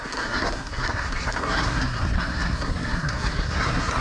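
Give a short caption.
Mountain bike descending a rough trail at speed: tyres rolling over dirt and rock, with frequent clatter and knocks from the bike, under steady wind rushing over the camera's microphone.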